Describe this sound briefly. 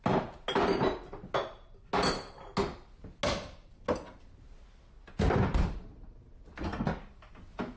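Someone rummaging in a refrigerator: an irregular string of knocks, clatters and thunks as items and shelves are handled, with a few heavier thumps and some brighter clinks.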